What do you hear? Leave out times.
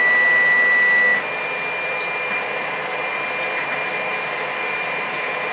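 Steady hiss of background noise.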